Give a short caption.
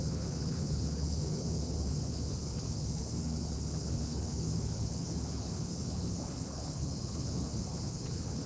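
Steady outdoor background noise: a low rumble under a continuous high hiss, with no distinct events.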